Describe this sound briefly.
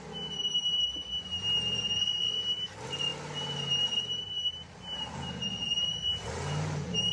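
Unlimited 4400-class rock-racing car's engine revving up and down in bursts as it crawls over boulders.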